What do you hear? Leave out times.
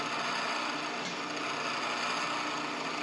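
Milling machine running.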